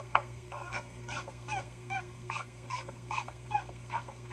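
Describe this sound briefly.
Chain-tensioner screw on a Jonsered CS2255 chainsaw being turned with a screwdriver, the chain taking up slack on the bar. A few sharp clicks come first.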